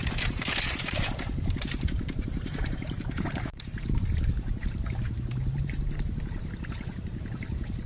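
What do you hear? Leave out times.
A small engine running steadily, with a fast, even pulsing throughout.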